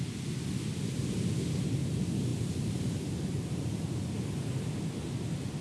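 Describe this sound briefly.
Ocean surf.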